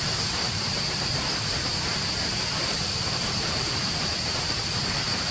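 Steady high-pitched drone of forest insects, one unbroken buzzing tone over a constant hiss.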